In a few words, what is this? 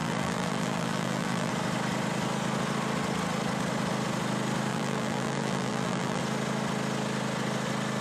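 lawn tractor engine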